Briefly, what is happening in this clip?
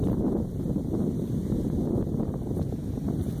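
Wind buffeting the microphone, making a steady low rumble.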